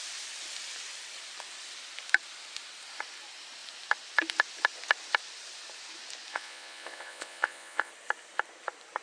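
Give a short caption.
Chopped onion sizzling in oil in a wide pan.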